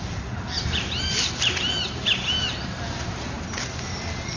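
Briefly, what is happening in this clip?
Birds calling.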